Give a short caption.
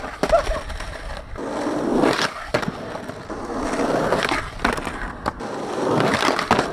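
Skateboard wheels rolling on concrete in several swells that build and fade, broken by sharp clacks of the board hitting the pavement, about five in all.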